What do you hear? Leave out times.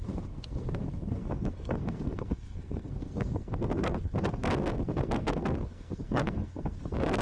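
Heavy wind buffeting the camera's microphone: a loud, low rumble that gusts and dips throughout.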